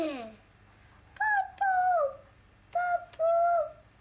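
A short hummed 'mm', then a high child's voice hooting three two-note 'coo-coo' calls, each pair stepping down in pitch.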